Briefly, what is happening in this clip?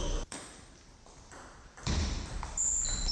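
Table tennis rally in a sports hall: sharp clicks of the ball off the rackets and table, with several short high squeaks of the players' shoes on the hall floor.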